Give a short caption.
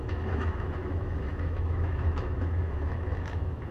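Lazy susan turntable spinning under a heavy paint-covered round canvas, its bearings giving a steady low rolling rumble.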